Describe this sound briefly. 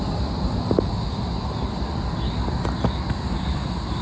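A steady, high chorus of insects over a low rumble.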